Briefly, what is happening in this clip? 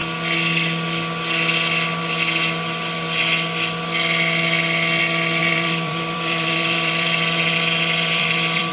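Makera Carvera desktop CNC mill's spindle running a single-flute spiral bit through epoxy board on a roughing pass: a steady hum under a cutting noise that swells and fades as the bit moves through the material.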